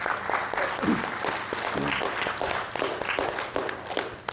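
An audience applauding, with many individual claps standing out; the clapping thins out near the end.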